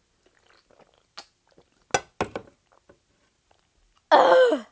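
Drinking from a can: soft swallowing clicks, then a few sharp knocks about two seconds in. Near the end comes a short, loud voiced "ahh" that falls in pitch.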